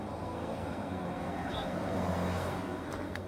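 Steady low hum with a faint noisy haze, swelling slightly in the middle, and a short sharp click near the end.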